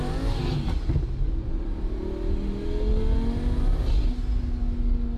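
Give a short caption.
Turbocharged Lamborghini Murciélago V12 accelerating hard, heard from inside the cabin.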